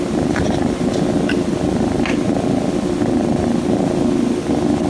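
Domestic cat purring steadily, with a few light clicks of trading cards being handled.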